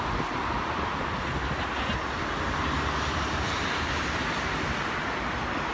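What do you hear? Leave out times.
Steady road traffic noise: an even wash of sound with no single vehicle standing out as it passes.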